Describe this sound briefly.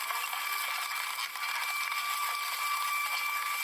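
Twin-shaft industrial shredder tearing up a car body: a dense, steady crackle of metal crunching and grinding under a constant high whine. The sound is thin, with no bass.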